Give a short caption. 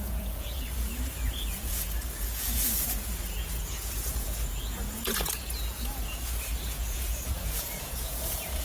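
Outdoor ambience: a steady low rumble.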